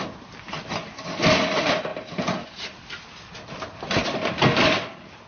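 A long sheet-metal capping on top of a block wall scraping and clanking as it is pushed and tugged along to slide it off, with two longer scrapes about one and a half seconds in and around four seconds in and short knocks between. It does not come free, being still held by rivets.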